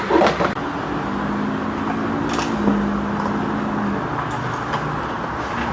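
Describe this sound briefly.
Cordless drill with a 3/16-inch bit running in four short bursts, drilling the four clip holes through an A-pillar gauge mount.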